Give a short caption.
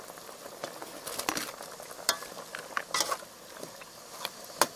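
A metal ladle stirring soup in an aluminium pot, with many sharp clinks of metal on metal, over the steady bubbling of the boil.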